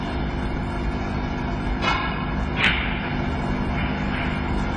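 Hushed snooker-arena background: a steady broadcast hum and hiss while a player settles over a shot, with two small clicks, the second sharper, about halfway through.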